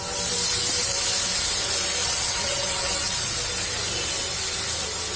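Hot melted jaggery sizzling in a frying pan as grated coconut is poured in: a hiss that starts suddenly, peaks about half a second in and slowly eases off.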